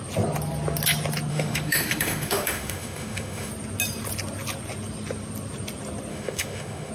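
Metal spoon clinking and scraping against a small ceramic bowl of fried shallots and an oyster shell: a cluster of sharp clicks about one to two seconds in, then a couple of single clinks later. A low hum runs briefly under the first clicks.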